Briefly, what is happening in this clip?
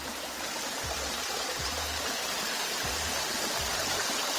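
Water of a shallow rocky stream rushing and splashing over rocks in a small cascade.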